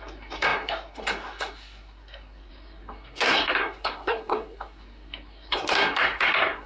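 Table football (foosball) in play: hard plastic knocks and clacks as the ball is struck by the player figures and the rods are worked. They come in quick runs of several knocks, loudest about three and a half and six seconds in.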